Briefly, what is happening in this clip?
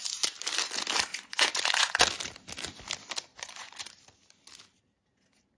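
Foil wrapper of an Upper Deck hockey card pack being torn open and crumpled by hand.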